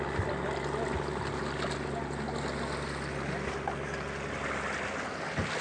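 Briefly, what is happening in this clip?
Diesel engine of a wooden popopo river boat running steadily in a low, even throb, with propeller wash churning the river water.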